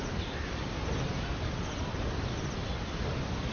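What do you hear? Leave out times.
Outdoor ambience: a steady background noise.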